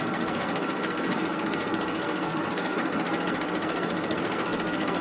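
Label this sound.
sewing machine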